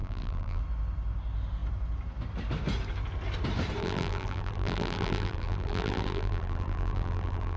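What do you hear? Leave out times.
A Ferromex diesel locomotive rolls past with its engine running low and steady.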